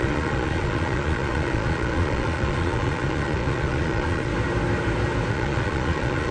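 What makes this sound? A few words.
engine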